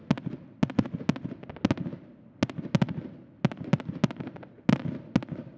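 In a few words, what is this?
fireworks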